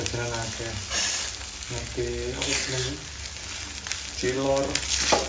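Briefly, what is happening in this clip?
A thick dough-like mixture frying quietly in a nonstick pan, stirred and scraped with a silicone spatula. Voices are heard at times, and they are the loudest moments.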